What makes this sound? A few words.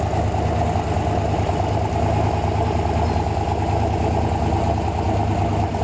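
car engine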